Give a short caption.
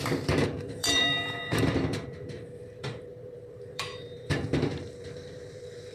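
Metal spoon stirring liquid in a metal pan, clinking against the pan at irregular intervals, some strikes ringing briefly. A steady hum runs underneath.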